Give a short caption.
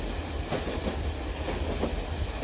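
A model passenger train rolling steadily along the track, a continuous rumble with fine clicking from the wheels.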